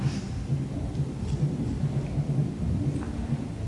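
A steady low rumble, with the energy concentrated in the bass.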